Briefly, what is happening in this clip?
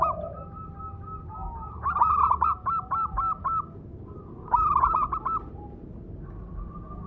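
Zebra dove (perkutut) cooing.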